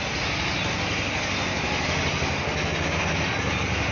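A small engine idling steadily, with a low, fast even pulsing.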